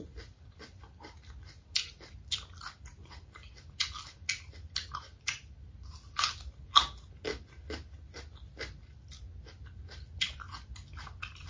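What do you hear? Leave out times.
Raw cucumber being bitten and chewed, with many sharp, irregular crunches and wet mouth sounds.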